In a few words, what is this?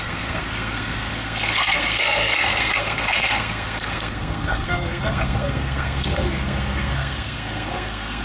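truck engine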